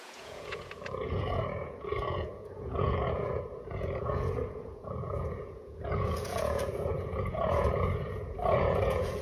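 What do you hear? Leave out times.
Fallow buck groaning in the rut.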